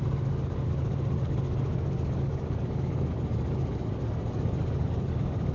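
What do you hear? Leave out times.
Helicopter in cruising flight heard from inside the cabin: a loud, steady drone of engine and rotor, a strong low hum over an even rushing noise.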